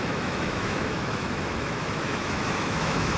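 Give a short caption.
Ocean surf: a steady wash of breaking waves that swells and eases.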